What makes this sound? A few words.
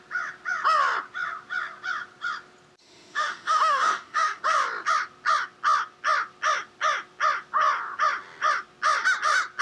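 crow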